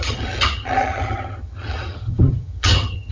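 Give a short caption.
Irregular knocks and creaks from a freestanding pull-up tower's metal frame as a man does pull-ups on it, with hard, effortful breaths in between.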